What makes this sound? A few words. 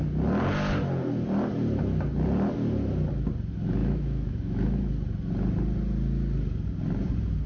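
motorcycle engine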